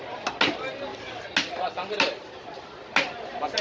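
A heavy fish-cutting knife chopping down through fish onto a wooden chopping block: several sharp knocks at irregular intervals.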